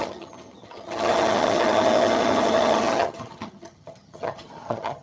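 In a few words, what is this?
sewing machine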